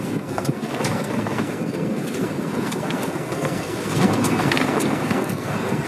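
Steady low rumble of a motor boat under way, with a few light knocks and rustles on deck.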